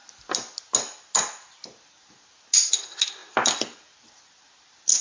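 Casino chips clacking together as they are picked up and stacked on the felt: sharp clicks with a short bright ring, coming in small clusters, with a last single click about five seconds in.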